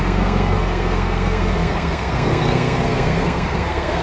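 Heavy diesel engine running with a steady low drone.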